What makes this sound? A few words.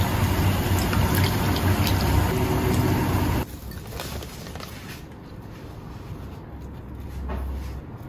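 kitchen noise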